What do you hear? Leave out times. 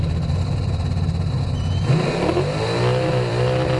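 Supercharged, carburettor-fed small-block Chevrolet V8 in an HQ Holden Monaro revving hard through burnouts, its pitch rising and falling repeatedly.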